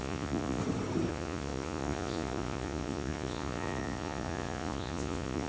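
Steady outdoor garden ambience: a constant rushing hiss like running water over a low steady hum, with a few faint high chirps and one short whistle from animals in the surrounding greenery.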